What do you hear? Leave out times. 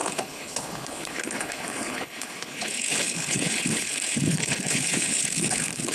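Mountain bike riding fast down a rocky dirt trail, heard from a chest-mounted camera: tyres on dirt and stone, with sharp rattles and clicks from the bike over bumps.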